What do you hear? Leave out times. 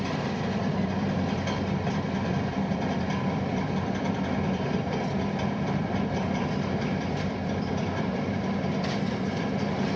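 Heavy diesel demolition machinery running steadily, its engine drone overlaid with continuous clanking and rattling.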